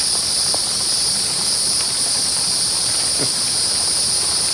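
Steady chorus of night insects trilling in several high, unbroken bands.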